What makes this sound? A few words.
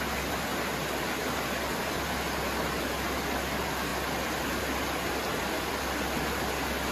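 creek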